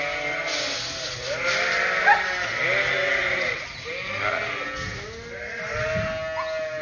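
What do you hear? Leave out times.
A flock of hungry Suffolk sheep bleating over one another, calling for feed that has not yet come.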